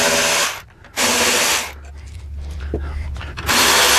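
Power driver spinning a quarter-inch hex socket to back out the handlebar clamp bolts, in three short runs of under a second each, the last one near the end.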